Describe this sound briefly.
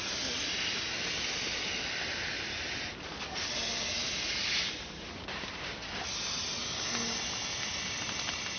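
Storm wind gusting against a tent: a hissing rush that swells and drops in several waves.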